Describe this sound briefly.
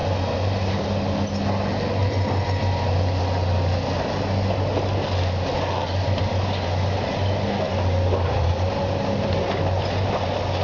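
Hydraulic demolition excavator's diesel engine running steadily, with a few sharp knocks of rubble as its grab tears into a brick building.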